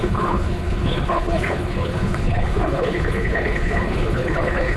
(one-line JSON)
{"title": "Fuxing N. Rd., Zhongshan Dist. - Brown Line (Taipei Metro)", "date": "2014-04-03 13:01:00", "description": "from Zhongshan Junior High School station to Zhongxiao Fuxing station", "latitude": "25.05", "longitude": "121.54", "altitude": "25", "timezone": "Asia/Taipei"}